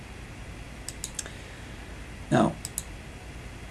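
Sharp clicks at the computer as the presentation slide is advanced: three quick clicks about a second in, then two more just before three seconds.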